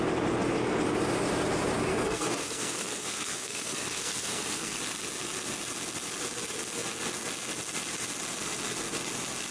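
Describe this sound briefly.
Automated arc welding torch laying a weld overlay bead.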